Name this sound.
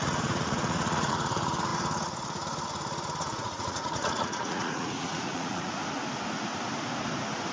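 engine, floodwater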